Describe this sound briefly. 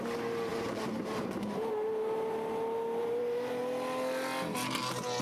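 Lamborghini Aventador V12 engines and exhausts cruising on an expressway, a steady drone whose pitch drifts gently up and down with the speed.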